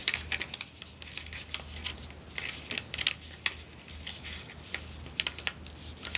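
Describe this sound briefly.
Printing paper being folded and creased by hand on a table: irregular crisp rustles and scrapes as fingers press and run along the folds.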